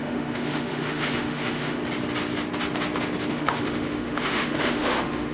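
Paintbrush brushing paint onto a chair's upholstery fabric: a quick, irregular run of soft scratchy strokes, starting under half a second in.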